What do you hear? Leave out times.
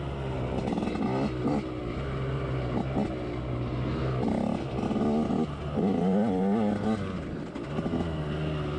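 Two-stroke dirt bike engine revving up and down in quick surges while ridden along single track, its pitch rising and falling with each burst of throttle.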